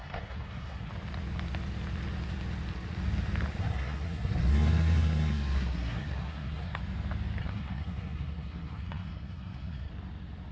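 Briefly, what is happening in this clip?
Chevrolet Silverado pickup running as it rolls over gravel.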